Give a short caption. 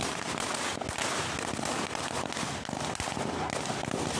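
Firecrackers packed into a burning New Year's effigy going off in a dense, unbroken string of sharp bangs and crackles.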